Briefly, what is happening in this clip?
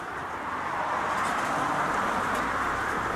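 Diesel semi-trucks hauling double belly-dump gravel trailers drive past, their engines pulling with the pitch stepping up and down, the sound changing abruptly a few times.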